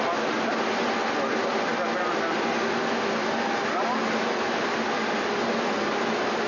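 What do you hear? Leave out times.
Steady machine noise from a running multi-tier cooling tunnel and its production line: a constant rush of air like fans or blowers, with a thin high whine on top. Faint voices come through underneath.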